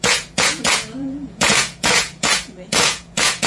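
Gas blowback airsoft M4 rifle (GBBR) firing single shots in three quick groups of three, each a sharp crack as the bolt blows back and gives the gun its kick.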